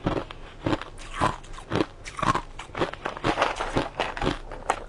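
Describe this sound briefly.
Crushed ice being bitten and chewed, a continuous run of sharp crunches.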